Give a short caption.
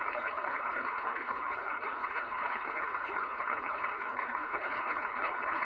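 Studio audience laughing and applauding in response to a joke.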